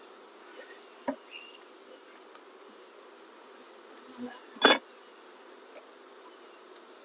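Steady buzzing hum of honey bees from an open hive, with a few sharp knocks of the beekeeper's frame grip and wooden frames, the loudest about four and a half seconds in.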